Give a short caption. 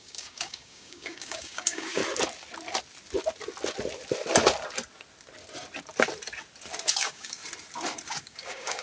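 Mostly near silence.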